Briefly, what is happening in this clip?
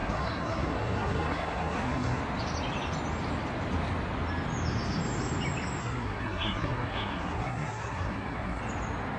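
Birds chirping and singing over a steady, low rushing noise.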